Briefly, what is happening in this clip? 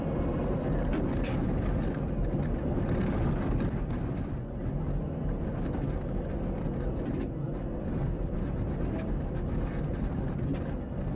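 Steady vehicle engine and road noise running throughout, with a few faint ticks or knocks and no single big crash impact.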